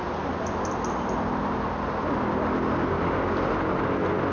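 Steam locomotive hauling a train on approach, its running growing steadily louder from about two seconds in. A few short, high bird chirps about a second in.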